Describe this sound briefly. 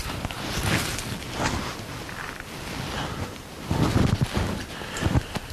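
Wading and splashing in shallow pond water and mud as a trapped beaver is hauled out of a 280 body-grip trap set, with a few sharp clicks and knocks among the thumps.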